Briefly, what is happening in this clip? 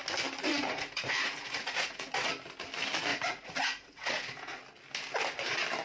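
Latex modelling balloons squeaking and rubbing as they are twisted and wrapped together by hand, in many short irregular squeaks.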